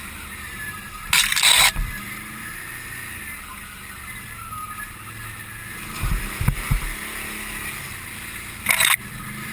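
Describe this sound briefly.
Can-Am Outlander ATV engine running steadily while riding a rough, snowy trail, with a string of sharp knocks and rattles from the machine over bumps.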